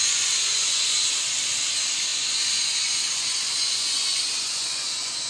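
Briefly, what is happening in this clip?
Small toy quadcopter drone's propellers whining, loudest at lift-off and fading as it flies away.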